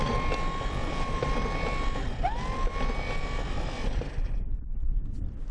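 Electric anchor winch motor run twice with the chain off the gypsy, each time a whine that rises quickly and then holds steady, first for about two seconds, then for about a second and a half. The winch's shaft is bent, according to the owner. A steady low rumble runs underneath.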